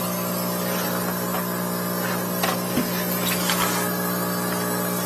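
Steady electric hum from a running machine, with a few faint knocks about two and a half to three and a half seconds in.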